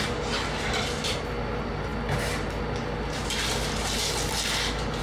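Handling of packaging: a clear plastic bag crinkling and a cardboard box rustling as it is slid off a French fry cutter, with a sharp click about two seconds in.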